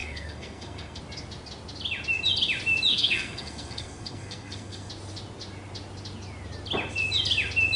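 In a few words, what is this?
songbird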